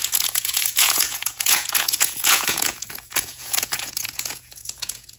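Plastic wrapper of a trading card pack crinkling and tearing as it is opened by hand, a dense crackle that dies away a little after three and a half seconds in.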